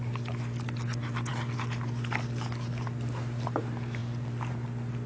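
A dog's mouth clicking and smacking in small irregular ticks while its teeth are brushed with a gritty baking-soda paste. A steady low hum runs underneath.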